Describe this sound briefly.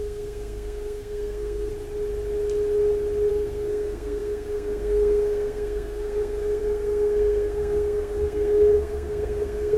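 A faint, steady pure tone holds one pitch throughout, slowly growing louder with a gentle wavering pulse, over a faint low rumble. It is a sustained tone in a contemporary piece for soprano saxophone, percussion and electro-acoustic devices.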